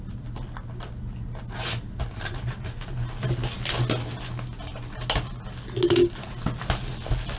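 Plastic wrap and packaging of a trading-card hobby box being torn and handled: scattered light rustles and crackles, with one louder snap about five and a half seconds in.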